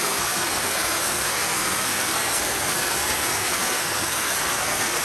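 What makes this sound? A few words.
waterfall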